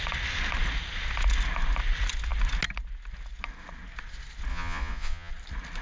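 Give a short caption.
Mountain bike rattling down a rough forest dirt trail, heard from a helmet camera: a dense clatter of the bike over roots and bumps with tyre noise on dirt, and a steady low wind rumble on the microphone.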